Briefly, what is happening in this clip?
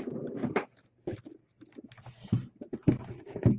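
A box being handled and set down on a desk: irregular knocks, clicks and scraping.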